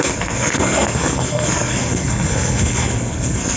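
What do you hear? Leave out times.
Plastic bag and wrapping crinkling and crackling in the hands as a parcel is unwrapped.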